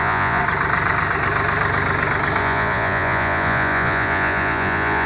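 Powertrac tractor's diesel engine running steadily at low revs with an even drone.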